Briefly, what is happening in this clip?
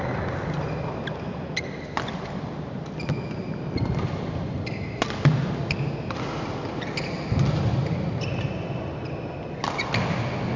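Badminton rally: sharp racket strikes on the shuttlecock at irregular intervals, with short high squeaks of shoes on the court mat and dull thuds of footsteps.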